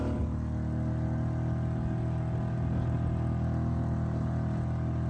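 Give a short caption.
Suzuki 2.5 hp outboard motor running steadily, pushing the canoe along.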